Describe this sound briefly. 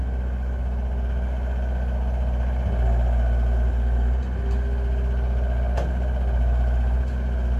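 John Deere 320 skid steer's turbo diesel engine running steadily as the loader drives and works its arms and bucket.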